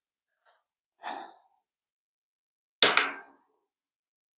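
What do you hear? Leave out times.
Metal wire bird cage on castors being handled and moved: a few light knocks.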